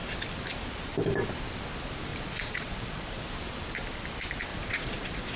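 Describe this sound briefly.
Small metallic clicks and ticks of a screwdriver working the cover-plate screws of a half-inch drive ratchet head, with small parts handled.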